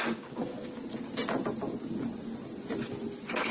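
A few faint, scattered taps and clicks of small adhesive enamel dots being pressed by hand onto a paper scrapbook page, the loudest a little before the end.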